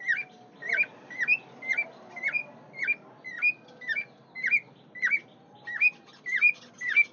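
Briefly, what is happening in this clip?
Male cockatiel giving its breeding call.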